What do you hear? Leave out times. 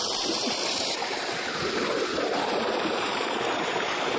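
A rocky stream running and trickling, a steady rush of water that grows louder at times.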